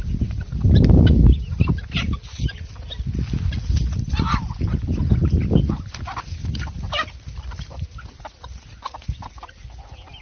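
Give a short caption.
Country chickens clucking in short, scattered calls.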